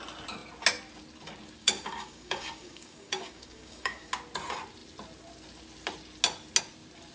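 A fork clicking and scraping against a small nonstick skillet in about a dozen irregular strokes while turning artichoke hearts and sun-dried tomatoes, over a faint sizzle from the pan.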